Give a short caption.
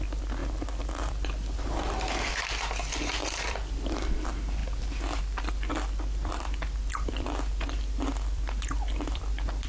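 A person chewing candy-shelled Fudge Brownie M&M's, the sugar shells crunching in short irregular bites.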